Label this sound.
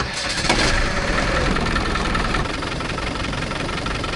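truck engine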